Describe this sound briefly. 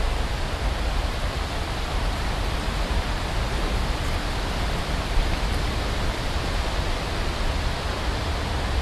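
Steady rushing outdoor noise with a heavy low rumble and no distinct events.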